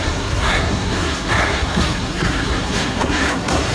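A person breathing audibly close to the microphone, a soft breath about once a second, with a few faint clicks of the phone being handled over a low room hum.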